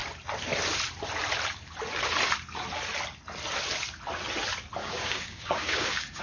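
Footsteps of someone in rubber water boots wading through floodwater, a splash about every three-quarters of a second, roughly ten steps in all.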